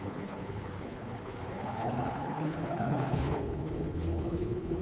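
A motor vehicle's engine revving past, its pitch rising from about two seconds in and then settling to a steady hum, over constant traffic noise.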